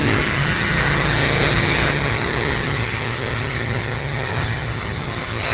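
Airbus A321-231's twin IAE V2500 jet engines running at taxi power, a steady distant rumble and hiss as the airliner taxis and turns. Wind buffets the microphone, with a low thump about half a second in and another near the end.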